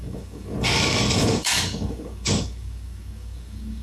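Handling noise as makeup things are picked up: a rustle lasting under a second, one sharp click, then a brief second rustle.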